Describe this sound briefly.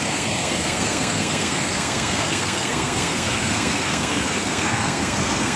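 Muddy water surging out of a concrete outlet into a walled channel: a loud, steady rush with no let-up.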